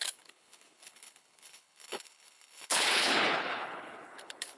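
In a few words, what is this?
rifle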